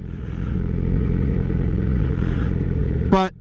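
Sport motorcycle engine running steadily at low speed, slowly growing louder, then cutting off abruptly about three seconds in, followed by a brief pitched sound.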